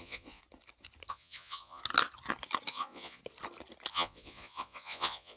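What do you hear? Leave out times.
Close-miked chewing and crunching of edible Turkestan clay with clay paste: dense, crackly crunches.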